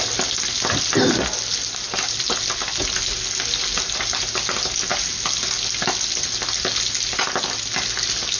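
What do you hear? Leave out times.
Sea bass fillets frying skin-side down in butter in a frying pan: a steady sizzle scattered with small crackles and pops.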